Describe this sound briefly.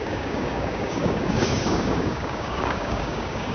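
Steady rumble of heavy diesel machinery working.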